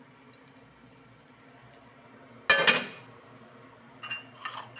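A frying pan set down on a gas stove's metal burner grate with one loud clank, then three lighter clinks of metal on metal.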